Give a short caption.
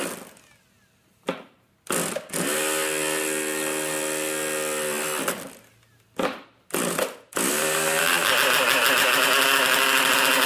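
Handheld electric starter spinning over a K&B 11cc (0.67 cu in) two-stroke nitro glow outboard in several short tries.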